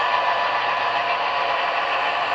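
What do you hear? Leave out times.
HO scale model train running on the layout: a steady diesel engine sound from a DCC sound decoder, with the wheels rattling over the track and a few faint clicks.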